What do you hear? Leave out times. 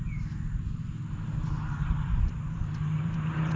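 A steady low engine-like drone runs throughout.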